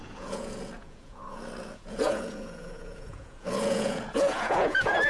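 Wolves snarling and growling over a kill. These are rank-enforcing growls as the pack feeds. The growls get louder in the second half, with a few short high whines or yelps about four and a half seconds in.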